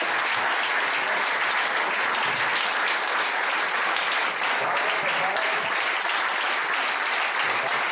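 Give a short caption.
A hall audience applauding steadily, many hands clapping at once.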